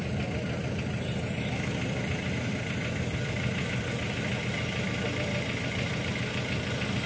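Jeep Willys engine idling steadily.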